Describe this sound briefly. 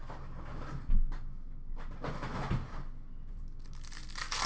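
Hockey card pack wrappers being torn open and crinkled, with cards handled in between.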